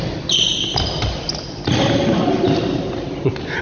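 Badminton rally: sharp cracks of rackets striking the shuttlecock, about three over a few seconds, and sneakers squeaking on the wooden court floor, all echoing in a large hall.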